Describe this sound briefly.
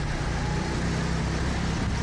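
Go-kart engine running at speed, heard from a camera mounted on the kart.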